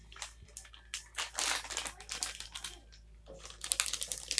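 Wooden spatula scraping and stirring dry semolina in a non-stick pan: an irregular run of scrapes and rustles that grows busier near the end.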